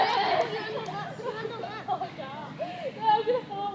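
Children's high voices chattering and calling out, several at once, with no clear words.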